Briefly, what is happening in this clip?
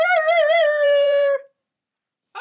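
Puppy howling, a run of about ten long howls with short breaks between them, each mostly sliding down in pitch as it goes.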